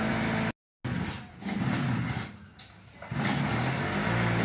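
A vehicle engine running steadily, a low hum with its overtones. The sound cuts out for a moment about half a second in and again near the end, and sinks low for a second or so in the middle.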